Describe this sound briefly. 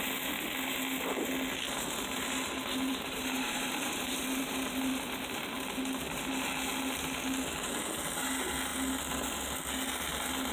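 Chicken sizzling on the grate of a charcoal grill, a steady frying hiss with scattered small crackles.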